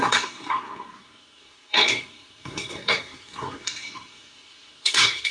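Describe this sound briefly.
Chopped carrots being scooped into glass canning jars: a dozen or so separate clinks and knocks of a utensil against the glass, some with a short glassy ring.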